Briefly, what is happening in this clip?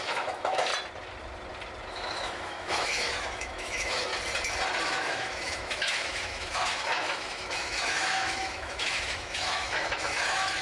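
Drill-floor work on an oil rig during a drill-pipe connection: repeated metal clanks and knocks from the tongs, slips and pipe over the steady noise of the rig's machinery.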